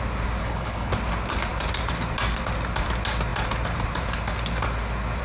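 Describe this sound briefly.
Tarot cards being handled and shuffled by hand.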